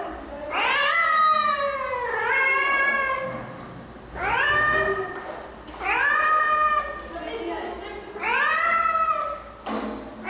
Pavia, Italy - Salem the Cat screams for food
Evening daily lament of the cat in the courtyard. Neigbors talk in the background.
20 October 2012, 20:00